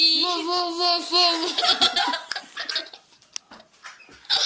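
A child laughing hard: a high-pitched run of quick 'ha' pulses for about two seconds, then quieter, breathy broken laughs.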